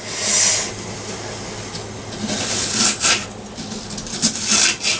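Kitchen knife slicing through an onion on a wooden chopping board: a run of crisp cuts with the blade tapping the board, the loudest strokes about three seconds in and again near the end.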